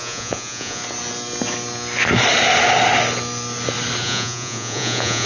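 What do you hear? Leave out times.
Steady low electrical hum with a faint buzz, broken by a few brief knocks and rustles.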